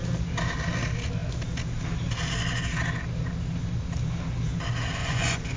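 Wooden pencil scratching on paper in a series of separate strokes, each about half a second to a second long, over a steady low hum.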